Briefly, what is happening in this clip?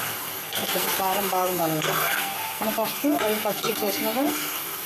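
A steel ladle stirring chicken curry in a metal cooking pot, with repeated irregular scrapes and knocks against the pot over a steady sizzle of frying.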